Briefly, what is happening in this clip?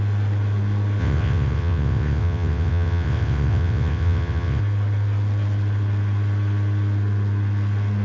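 Dash 8 Q400 turboprop engines and propellers running at climb power in flight: a steady, unchanging low drone with a strong hum and its overtones.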